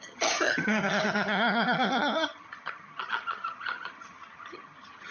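A person laughing loudly in a pulsing run for about two seconds, then a few short, quieter bursts of laughter.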